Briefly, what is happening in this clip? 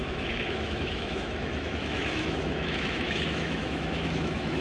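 Narrow-gauge iron ore train hauled by a Clyde/GM CK-class diesel-electric locomotive and a DE-class diesel-electric locomotive, approaching with a steady engine drone over the rumble of the train.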